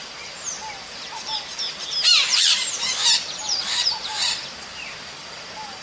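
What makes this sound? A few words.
parrot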